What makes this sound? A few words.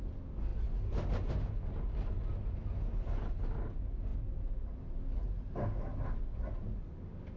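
excavator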